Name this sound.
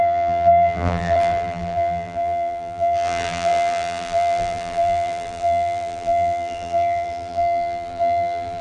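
level crossing bell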